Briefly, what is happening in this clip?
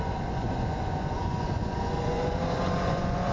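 Motorcycle engine running under way.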